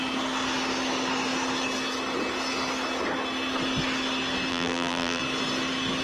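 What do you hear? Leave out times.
Handheld electric air blower running steadily, blowing thick dust out of an air-conditioner condensing unit: a constant motor hum under a rushing of air.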